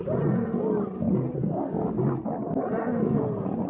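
Lions roaring as they fight, a loud, unbroken roaring that starts a moment in after a brief drop in sound.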